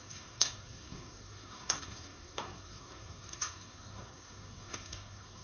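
A raw artichoke being cleaned: its tough outer leaves are snapped and pared off with a small knife, giving a few faint, crisp snaps at irregular intervals over near-silent room tone.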